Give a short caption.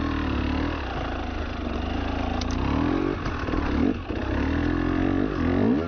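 KTM EXC 300 two-stroke enduro engine revving up and down as the bike is ridden off-road.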